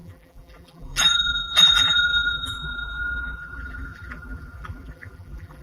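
A desk service bell struck twice by a cat's paw, about half a second apart: two bright dings whose ringing fades out over a few seconds.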